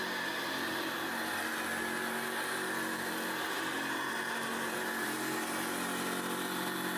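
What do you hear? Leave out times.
Hoover Senior 652A upright vacuum cleaner running steadily on a carpet.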